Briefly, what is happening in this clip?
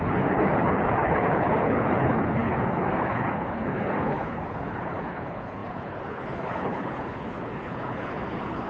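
Boeing 767-300ER jet engines as the airliner lands and rolls out on the runway.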